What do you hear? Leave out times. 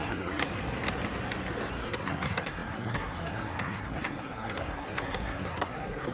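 Three-rail model train running on its track: a steady rolling hum from the locomotive and cars, with frequent light clicks from the wheels.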